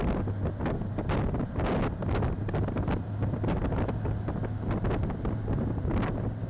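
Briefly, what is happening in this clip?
Touring motorcycle riding at a steady cruise: a constant low engine hum under heavy wind buffeting on the microphone, with frequent gusty crackles.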